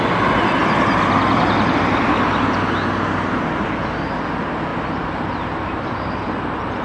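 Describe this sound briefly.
Street traffic noise.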